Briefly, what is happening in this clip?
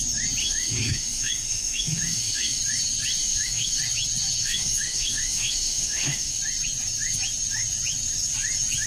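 Night-time wildlife chorus.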